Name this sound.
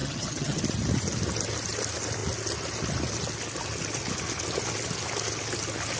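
sluice water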